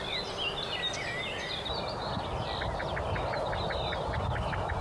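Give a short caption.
Many small songbirds singing and chirping at once in open countryside.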